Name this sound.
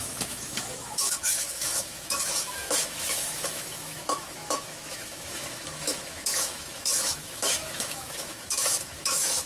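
stir-frying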